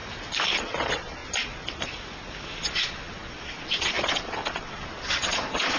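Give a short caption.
Light, irregular clicks and rattles of kittens pawing at a plastic circular track cat toy, knocking its ball around the track and bumping the plastic rim. The clicks come singly and in short flurries with quiet gaps between.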